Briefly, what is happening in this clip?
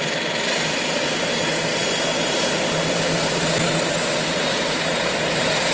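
Embraer 120 Brasilia's twin Pratt & Whitney PW118 turboprops running at taxi power: a loud, steady turbine whine over the drone of the spinning propellers.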